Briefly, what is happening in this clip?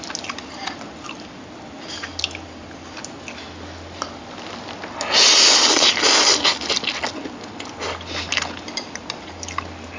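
Close-up eating sounds: chewing.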